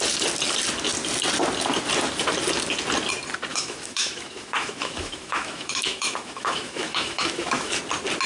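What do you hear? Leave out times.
Cutlery clinking against bowls and plates in irregular light clicks as people eat, with some chewing.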